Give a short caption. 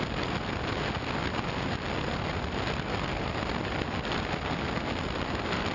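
Steady rush of air over a glider in flight, heard from inside the cockpit.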